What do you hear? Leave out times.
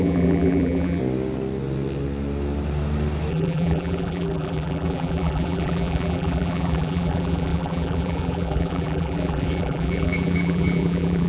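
Vehicle engines running.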